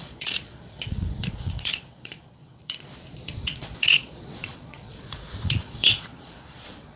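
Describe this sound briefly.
Kraken-clone balisong (butterfly knife) being flipped.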